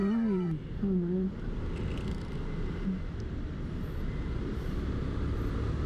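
Steady road traffic noise: a low, continuous rumble of vehicle engines and tyres.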